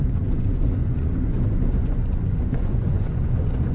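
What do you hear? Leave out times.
A car driving on a rough, broken road: a steady low rumble of tyres and engine with a faint hum.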